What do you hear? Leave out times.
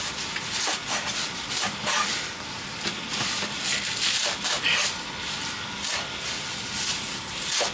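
Stinging nettle being chopped with a blade.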